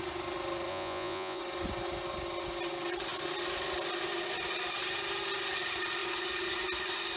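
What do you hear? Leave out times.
Benchtop bandsaw running with a steady hum while its blade cuts through an oak board fed by hand.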